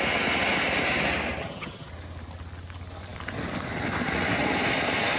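Ground fountain fireworks (flower pots) spraying sparks with a steady rushing hiss. The hiss dies down about a second in and swells again over the last couple of seconds.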